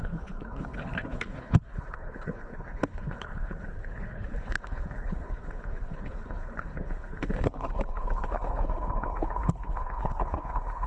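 Muffled underwater noise from a camera held below the water surface: a dense low rush with frequent small clicks and knocks as water and net move around the microphone. A thin steady tone grows stronger about seven and a half seconds in.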